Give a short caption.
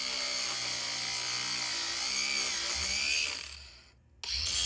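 A power tool's motor running continuously with a steady whine, with a deeper low rumble that comes and goes.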